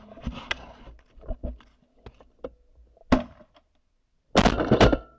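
Shotgun firing at Canada geese, heard from a camera mounted on the gun: a sharp shot about three seconds in, then a louder blast about a second later. Knocks and clatter come before the shots.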